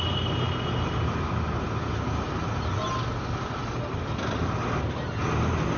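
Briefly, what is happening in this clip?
Steady engine hum and road noise heard from inside a moving vehicle in traffic.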